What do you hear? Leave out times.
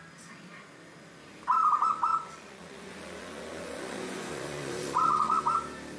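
Zebra dove (perkutut) cooing.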